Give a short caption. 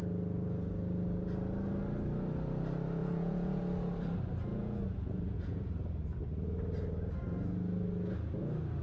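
Side-by-side UTV engine running under changing throttle on a rough off-road trail, its pitch rising and falling over and over.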